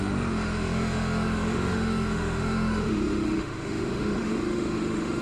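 1991 Honda 250X ATV's single-cylinder four-stroke engine running steadily near idle; about three seconds in its note shifts higher.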